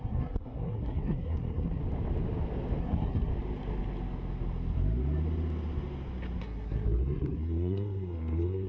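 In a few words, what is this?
car engine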